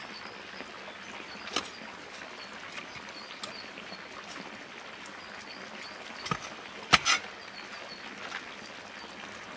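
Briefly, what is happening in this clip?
A metal spade digging and scraping into a compost heap, with shovelfuls of compost thudding into a metal wheelbarrow.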